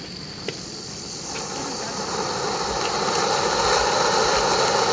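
Ground fountain firework spraying silver sparks: a sharp tick under a second in, then a rough hiss that builds over the next two seconds and runs steadily, over the steady chirring of crickets.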